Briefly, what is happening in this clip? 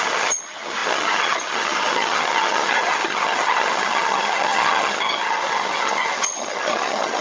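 Small steam tank locomotive coming into the station and its wooden-bodied coaches rolling past, growing steadily louder.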